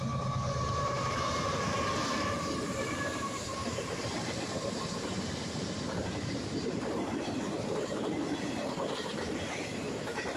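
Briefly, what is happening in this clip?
Canadian Pacific double-stack container train passing.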